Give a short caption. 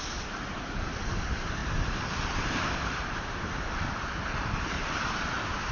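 Ocean surf washing onto the beach as a steady hiss, with wind buffeting the microphone as a low, fluttering rumble.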